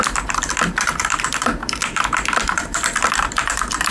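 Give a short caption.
Continuous typing on the Fantech Maxfit61 Frost Wireless, a 60% tri-mount mechanical keyboard with linear Otemu Red switches, in a rapid, unbroken stream of key clacks. The switches are ones the reviewer calls very pingy, with spring ping typical of Otemu Reds.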